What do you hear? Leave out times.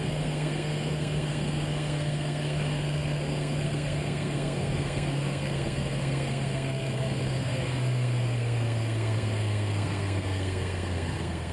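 Sport motorcycle engine running with a low, steady note.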